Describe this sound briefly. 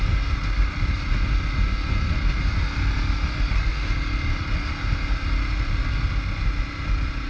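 Ducati Multistrada's V-twin engine running steadily at a moderate cruise, under heavy wind rumble on the camera microphone.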